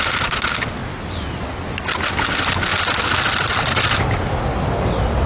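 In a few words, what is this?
insect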